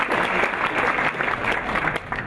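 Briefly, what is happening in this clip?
Theatre audience applauding, dense and steady.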